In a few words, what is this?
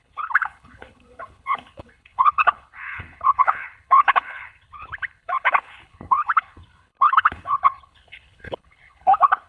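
turkey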